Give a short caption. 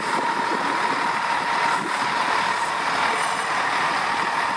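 Diesel train engines running steadily at a station platform, a constant engine noise with a steady high tone.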